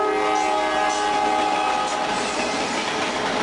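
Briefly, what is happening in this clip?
Norfolk Southern freight locomotive's air horn blowing one long chord as it passes close by, the pitch dropping as it goes past.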